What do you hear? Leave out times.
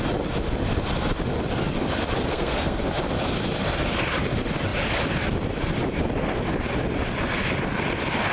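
Twin jet engines of an Austrian Airlines narrow-body airliner running at taxi power as it moves and turns on the runway: a steady rushing hiss with a whine that grows stronger as an engine swings toward the listener.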